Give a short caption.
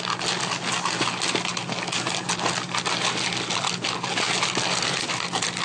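Dry kibble clattering and crunching in a plastic slow-feeder bowl as a hand stirs through it while a dog eats from it: a dense, continuous run of small clicks.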